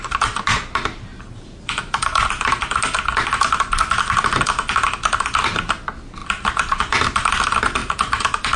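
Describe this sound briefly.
Fast typing on a Durgod Taurus K320 tenkeyless mechanical keyboard with Cherry MX Speed Silver linear switches: dense runs of rapid key clacks, broken by a few short pauses.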